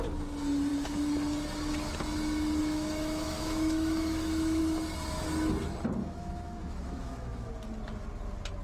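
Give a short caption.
Front-load garbage truck packing its load: the engine revs up to drive the hydraulic packer.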